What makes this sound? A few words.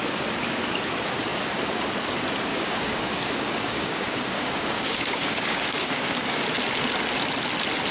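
stream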